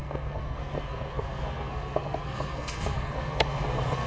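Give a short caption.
Metra commuter train of bilevel coaches rolling past close by: a steady low rumble with scattered clicks and knocks from the wheels and running gear.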